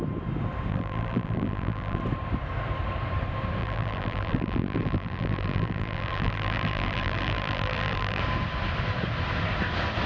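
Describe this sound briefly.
Airbus A380's four turbofan engines at takeoff power through the takeoff roll and climb-out.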